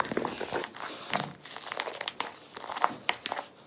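Metal spatula stirring a foamy mix of shaving cream and melted marshmallow in a glass bowl: faint, irregular squishing and crackling with many small clicks.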